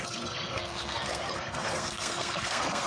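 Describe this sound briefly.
Water splashing and churning as children swim and kick through a pool, a steady wash of noise.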